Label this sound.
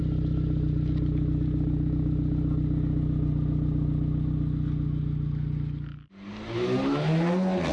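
car exhaust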